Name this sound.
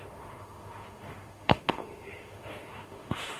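clicks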